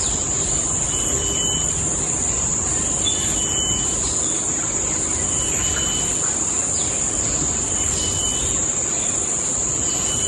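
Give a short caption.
Forest insects droning steadily at a high pitch.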